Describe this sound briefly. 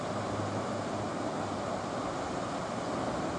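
Rushing water of a river's rapids, a steady hiss. Over it a low engine drone from a passing vehicle swells and fades away.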